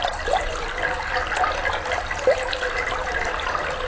Chambery, France - Train tunnel
Into an underground mine train tunnel, water is quietly flowing.